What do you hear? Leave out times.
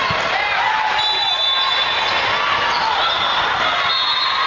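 Indoor volleyball rally: a volleyball being hit and bouncing on a hardwood court, sneakers squeaking on the floor, and voices of players and spectators echoing in a large hall. Short high whistle blasts sound several times in the background.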